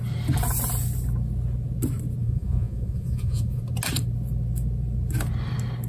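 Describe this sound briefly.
Trading cards being handled and laid down on a wooden table: soft slides and rustles.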